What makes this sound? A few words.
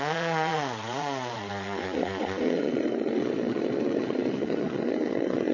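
chainsaw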